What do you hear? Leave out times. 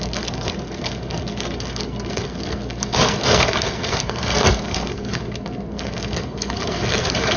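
Clear plastic bag of tortillas crinkling and rustling as it is opened and handled and a tortilla is pulled out.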